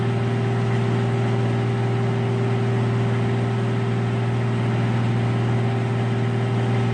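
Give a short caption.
2005 RM Johnson E-Z A+ car crusher's diesel power unit running steadily.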